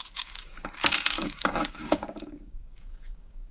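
A small plastic bag crinkling as powder is tipped from it into a glass mug of water, with scattered light clicks and knocks.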